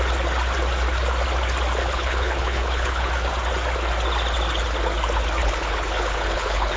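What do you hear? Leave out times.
Running water of a stream or small waterfall, a steady, unbroken rush.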